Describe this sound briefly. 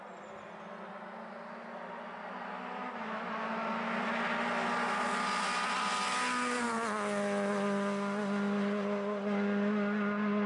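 Lada VFTS rally car's four-cylinder engine at high revs, growing louder as the car approaches.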